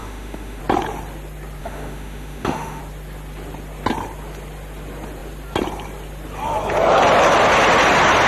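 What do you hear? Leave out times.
Tennis ball struck back and forth by rackets in a rally.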